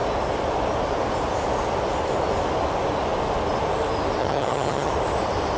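Steady outdoor rushing noise, even and unbroken, with faint high bird chirps now and then.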